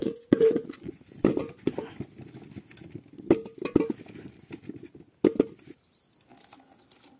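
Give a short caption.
Potatoes being washed by hand in water, with scattered knocks and splashes.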